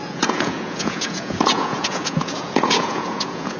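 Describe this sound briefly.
Tennis rally of baseline groundstrokes.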